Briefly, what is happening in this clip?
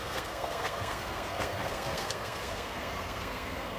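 An articulated tram passing close by, its steel wheels rumbling and clacking over rail joints and points.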